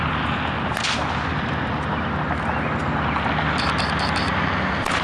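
Long braided whip cracking twice, about four seconds apart: each one a single sharp snap.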